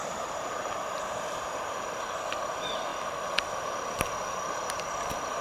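Steady rush of flowing river water, with crickets trilling on a continuous high note over it and a few faint clicks about halfway through.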